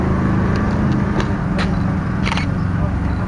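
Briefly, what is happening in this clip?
A motor vehicle engine running steadily with a low hum.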